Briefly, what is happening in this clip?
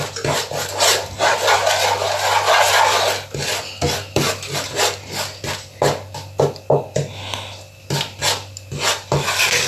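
A wooden spatula scraping and rubbing around a nonstick frying pan in quick, irregular strokes, stirring sugar as it melts into caramel.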